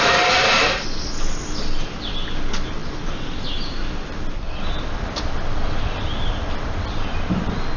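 A loud hiss of steam from the Lombard steam log hauler cuts off about half a second in. It gives way to a quieter outdoor background of birds chirping over a faint steady low hum.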